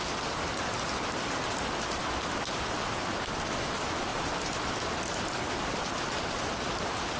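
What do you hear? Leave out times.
Gentle rain falling steadily: an even wash of rain noise with many scattered, sharp individual drop hits on top.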